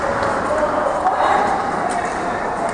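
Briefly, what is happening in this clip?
Indoor ice rink during a hockey game: indistinct voices of players and onlookers echoing in the hall.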